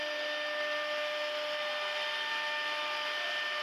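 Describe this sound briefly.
Chencan CC-MS1325AC CNC router running, its electric spindle giving a steady high whine with a few fixed tones over a machine hiss.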